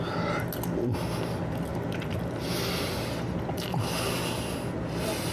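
Person eating quietly, with soft breaths through the nose and a few faint clicks of a fork against the plate.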